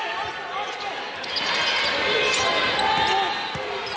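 A basketball dribbled on a hardwood court over arena crowd noise, which swells about halfway through.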